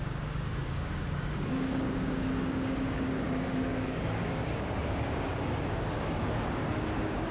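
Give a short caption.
Italika DT 125 motorcycle's single-cylinder engine running under way in city traffic, mixed with wind rush and the noise of vehicles around it. The engine note holds steady.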